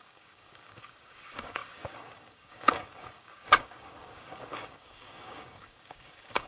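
Several sharp clicks and knocks over faint rustling, about two and a half and three and a half seconds in and again near the end: ski gear and clothing being handled right against the microphone.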